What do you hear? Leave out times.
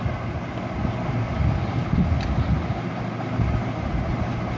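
Scattered clicks and light knocks of a screwdriver against the plastic and metal parts of a copier fuser unit as it is taken apart, over a steady low background hum.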